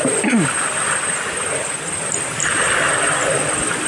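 Insects keeping up a steady, high, thin buzz with short chirps now and then, over faint outdoor noise. About half a second in, a brief downward-sliding sound stands out as the loudest thing.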